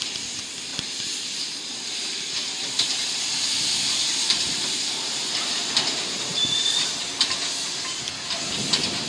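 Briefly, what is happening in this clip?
Victorian Railways K-class steam locomotive K163 hissing steam as it draws slowly into the platform.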